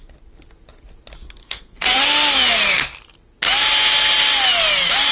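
Cordless 18 V drill's motor whining in trigger pulls, after a few soft handling clicks. About two seconds in it spins up for a second, then stops and winds down; just past halfway it starts again and runs on, its pitch sagging and then jumping back up near the end. The drill, freshly reassembled after a no-power fault, is running again.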